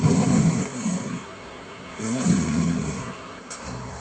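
A man snoring in his sleep, two long snores a second or so apart, followed near the end by the short click of a light switch being turned on.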